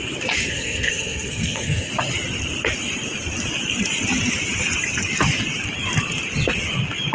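Steady insect chorus, high and continuous, with a few sharp taps or clicks scattered at irregular intervals.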